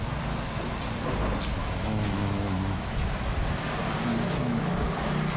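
Low, steady rumble of road traffic going by, with faint pitched engine-like tones coming and going.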